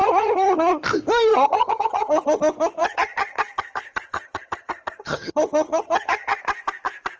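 High-pitched human laughter, a long run of rapid ha-ha syllables at about six a second with a couple of short catches for breath, cutting off abruptly near the end.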